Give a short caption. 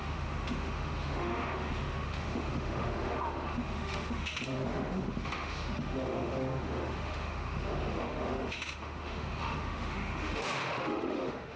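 Indistinct voices of people talking, over a steady low hum.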